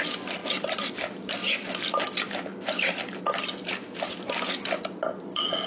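Wooden pestle pounding and a spoon scraping and turning papaya salad in a clay mortar: an irregular run of knocks and clatters, about three a second. About five seconds in, a brief metallic ring, then the pounding stops.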